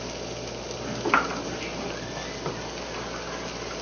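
Gravy simmering in a skillet with a faint steady sizzle while a spatula stirs and scrapes the pan, with a sharp knock about a second in and a smaller one near the end.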